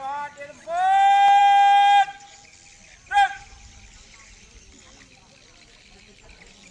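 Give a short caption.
A man's voice shouting a drill command to put the ranks at ease: a few short rising syllables.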